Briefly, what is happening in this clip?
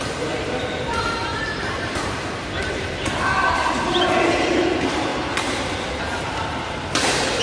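Badminton rackets striking a shuttlecock: a handful of sharp cracks spread through the rally.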